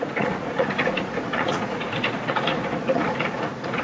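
Near-quiet room noise with faint, irregular small clicks.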